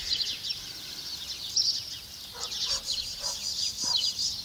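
Small songbirds twittering in a dense, continuous chorus of quick, high chirps.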